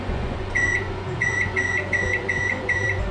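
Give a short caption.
Microwave oven's keypad beeping as its oven timer is set to an hour and started: one longer beep.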